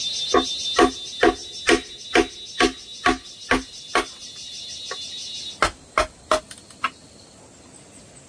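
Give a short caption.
Chisel being driven into a hollow bamboo pole to cut mortise holes.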